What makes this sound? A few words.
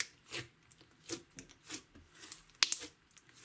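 slime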